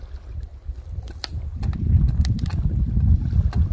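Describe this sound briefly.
Kindling being split off a block of wood by hand: irregular sharp taps and cracks of the blade in the wood throughout.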